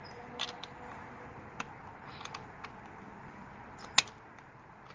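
A few scattered light clicks and taps as an Allen wrench is worked into the bolt hole of a roof-rack crossbar foot, feeling for the clamp bolt. One sharper click comes about four seconds in.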